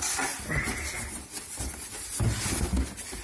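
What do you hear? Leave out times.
Cardboard box flaps being folded open and handled: scattered scrapes, rustles and light knocks of cardboard.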